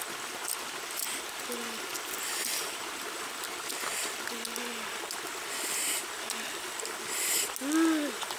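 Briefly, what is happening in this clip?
Shallow river running over rocks, a steady rush of water.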